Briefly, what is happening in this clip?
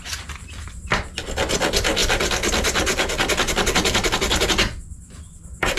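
Rust being scrubbed off a galvanized trailer hitch pin by hand: a fast, even run of scratchy back-and-forth strokes.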